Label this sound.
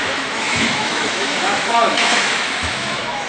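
whistle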